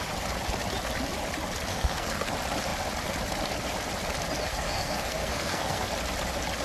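Running water, a soft, steady rush like a stream.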